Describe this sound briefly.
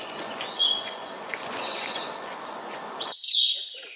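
Small songbirds giving short chirps and calls over a steady outdoor hiss.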